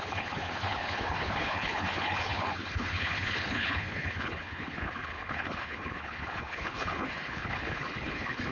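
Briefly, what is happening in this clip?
EMD GL18B diesel locomotive running along the track.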